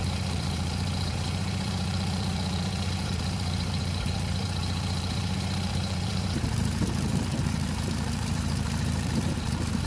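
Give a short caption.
Norman T300 air-cooled flat-twin petrol marine engine running steadily.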